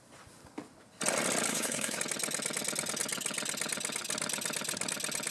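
Echo handheld leaf blower's small two-stroke engine starting without choke: it catches about a second in, runs steadily, and stops abruptly near the end. Its mixture screw has just been opened a quarter turn.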